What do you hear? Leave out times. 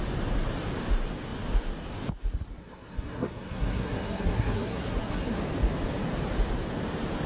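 Chatooga River white water rushing down cascades over granite bedrock, a loud steady roar, with wind buffeting the microphone in low gusts.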